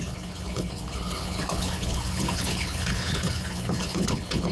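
Scattered clicks, knocks and scrapes of a duplex wall receptacle and its wires being pushed into a blue plastic electrical box, with a quick cluster of clicks near the end as a screwdriver works the mounting screw. A steady low hum runs underneath.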